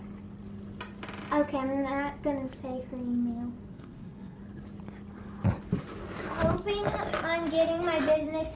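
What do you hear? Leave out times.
A child's voice talking softly in two stretches, with scattered clicks and knocks from plastic thread cones and the cardboard box being handled.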